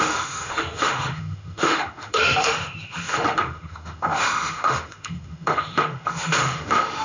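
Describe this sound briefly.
Metal ladle knocking and scraping against the sides of a metal pot in quick, irregular strokes, stirring wheat rava into hot water for upma to keep lumps from forming.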